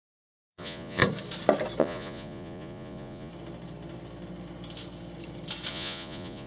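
A rusted steel propane burner tube from an RV water heater being handled, with sharp metal clicks and clinks and a stretch of crackly scraping near the middle as its corroded parts rub together. The sound opens with a moment of dead silence.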